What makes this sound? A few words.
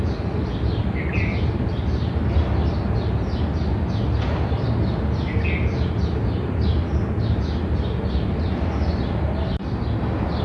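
bird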